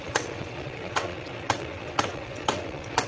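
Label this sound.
tailgate latch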